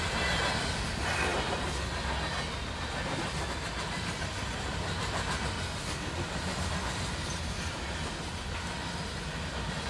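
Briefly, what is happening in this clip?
Freight train hopper cars rolling past on steel wheels: a steady, loud rail noise with clicking of wheels over the rail joints.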